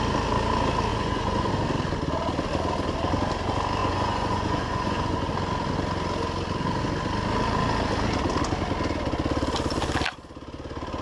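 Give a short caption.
Off-road motorcycle engine running as the bike is ridden along a dirt trail.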